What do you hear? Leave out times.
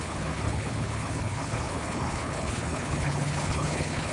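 Mercedes-Benz OF-1721 bus's six-cylinder diesel engine held at high revs while the bus stands still.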